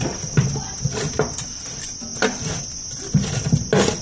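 Metal tongs clinking and tapping against a metal roasting tray as chicken and potatoes are turned: a few sharp clicks spread out, with a quick cluster near the end.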